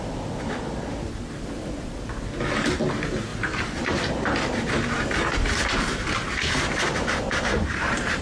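Stiff paper stencil sheets handled and shifted on a tabletop: irregular rustles and light taps, starting about two and a half seconds in.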